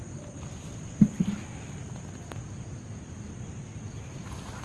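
Steady high-pitched drone of insects in the field, with a brief low thump and a couple of quick follow-ups just over a second in.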